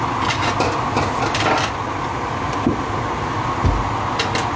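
Steady hiss of a kitchen appliance running, switched on just before, with scattered clicks and short clatters of utensils over it.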